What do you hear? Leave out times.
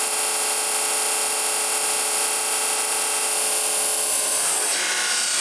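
Vacuum cleaner motor running steadily: a constant whine with many overtones over a strong airy hiss.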